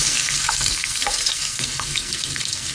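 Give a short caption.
Chopped onion frying in hot cooking oil in an aluminium wok.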